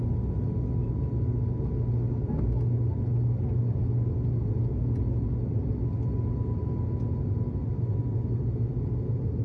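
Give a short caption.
ATR 72-500's Pratt & Whitney PW127 turboprops and propellers at takeoff power, heard from the cabin beside the engine: a loud, steady propeller drone with a deep hum through the takeoff roll and liftoff.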